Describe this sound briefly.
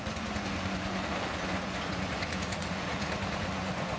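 Engine running steadily with a fast, even beat.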